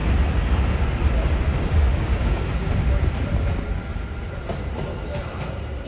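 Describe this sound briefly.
Nose-suspended traction motors and running gear of the Kode 165 electric car rumbling low as it pulls a train away from a stand.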